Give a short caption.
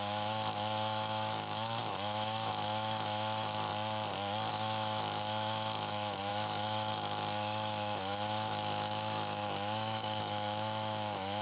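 Stihl MS 381 two-stroke chainsaw running under load, rip-cutting lengthwise along the grain of a large red meranti log.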